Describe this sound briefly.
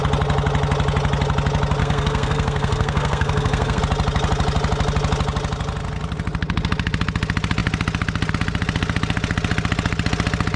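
An engine running steadily at an even speed.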